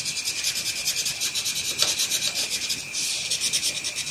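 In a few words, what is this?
crayon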